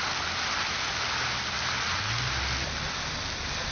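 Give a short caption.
Fountain jet spraying and splashing into its basin, a steady rush of falling water.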